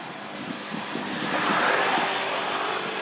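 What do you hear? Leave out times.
A motor vehicle passing by.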